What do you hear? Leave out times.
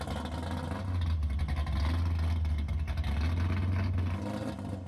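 Supercharged 8.2-litre (502 cubic-inch) big-block V8 of a 1970 Chevrolet Corvette C3 running at low speed with a deep, uneven beat. Its pitch rises and falls gently a few times as the car pulls away slowly.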